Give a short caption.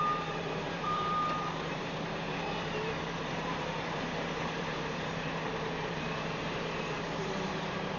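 Heavy diesel dump truck engine running, its pitch rising and falling, with a backup alarm beeping.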